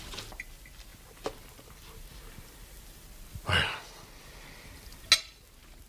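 Light clatter of tableware at a meal, with a louder knock just before four seconds in and a sharp, ringing clink about five seconds in.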